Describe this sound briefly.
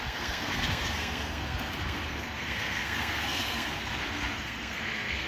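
Gusty wind and rain.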